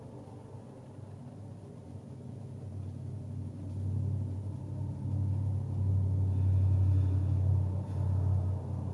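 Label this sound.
rumble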